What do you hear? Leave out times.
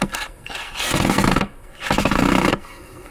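Cordless drill driving screws into pallet-wood boards, in a series of short runs.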